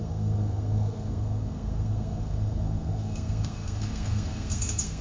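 A low, pulsing drone runs throughout. From about halfway through, laptop keys are typed in a light run of clicks.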